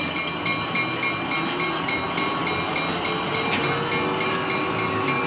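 Diesel switcher locomotive moving slowly with its bell ringing steadily, about four strokes a second, over the low rumble of the engine and rolling train.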